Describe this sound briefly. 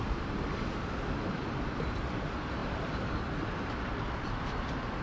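Steady wind noise buffeting the microphone on an open boat on choppy water.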